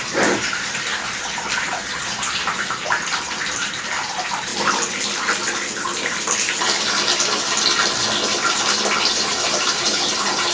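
Water running and splashing from a panel radiator's opened bleed valve into a plastic bucket below, steady and slightly louder toward the end, as the radiator is bled until no air hiss is left.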